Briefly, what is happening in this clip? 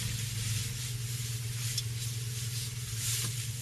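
A car driving on a wet road.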